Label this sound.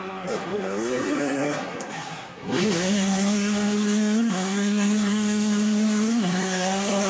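motorcycle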